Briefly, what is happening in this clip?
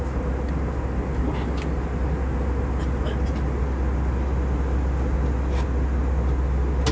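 Steady cabin noise inside an Airbus A320 in flight.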